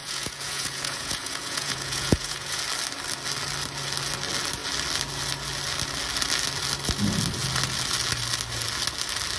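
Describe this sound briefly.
Stick (SMAW) welding with a 1/8-inch 7018 rod running a vertical-up bead.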